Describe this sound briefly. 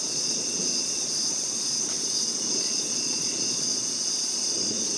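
Night insects chirring in a steady, pulsing high drone.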